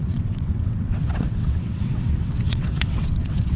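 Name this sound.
slime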